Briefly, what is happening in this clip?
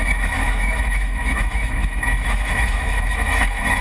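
Side-by-side UTV engine running hard at speed over a dirt trail, with heavy wind rumble on the hood-mounted camera. Steady and loud throughout, with no let-up.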